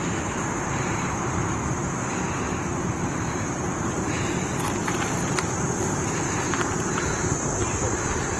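Steady wind noise on a handheld camera's microphone, with a thin, steady high whine behind it and a couple of faint clicks.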